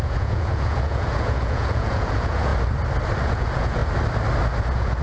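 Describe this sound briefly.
Shallow creek water rushing and splashing over rocky riffles, a steady hiss of running water.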